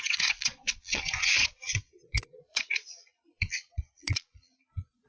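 Rustling and scraping for about two seconds, then a string of separate sharp clicks, several with a dull thump, from a computer mouse being handled and clicked at a desk.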